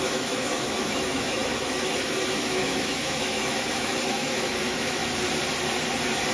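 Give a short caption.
Water pouring from overhead spouts into a spa pool, a steady rushing splash.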